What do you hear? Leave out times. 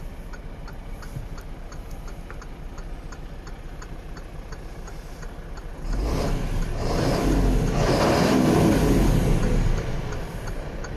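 Mercedes-Benz Atego 1227's six-cylinder diesel idling, heard from inside the cab, with a light regular ticking.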